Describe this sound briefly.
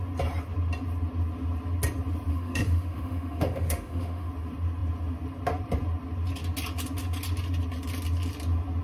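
Scattered scrapes and clicks of a spatula working egg in a small nonstick frying pan and of utensils at a bowl, over a steady low hum with fainter steady tones above it.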